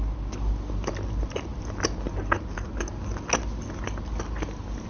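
A person biting into and chewing a mouthful of burger close to the microphone: a string of soft, irregular mouth clicks.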